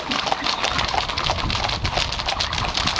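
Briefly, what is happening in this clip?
Hooves of several horses and ponies trotting on a road: a dense, overlapping clatter of hoofbeats.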